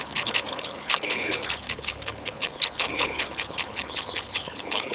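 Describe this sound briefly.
Two Nigerian Dwarf goat kids sucking hard on feeding bottles: a fast, uneven run of wet clicks and smacks from the nipples.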